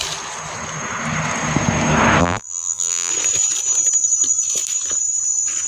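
A steady high insect trill in forest undergrowth. Under it, a rustling hiss grows louder and cuts off suddenly about two seconds in, followed by light, quick ticks and crackles.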